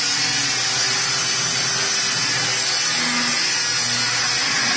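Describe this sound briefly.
Corded DeWalt circular saw ripping a sheet of thin luan plywood underlayment.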